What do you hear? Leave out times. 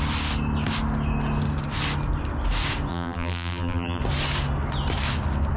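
Push broom sweeping a concrete slab.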